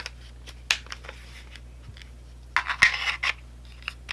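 Hard plastic clicks and scraping as a Kydex knife sheath holding a knife and accessories is handled and set down, with a sharp snap about three seconds in.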